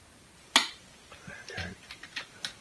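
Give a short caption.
Small clicks from handling a Baikal Makarov MP-658K air pistol's grip and grip screw while the screw is started in its thread.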